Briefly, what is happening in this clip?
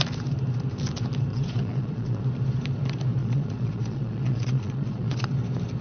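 Photocards and their clear plastic sleeves rustling and crinkling as they are handled.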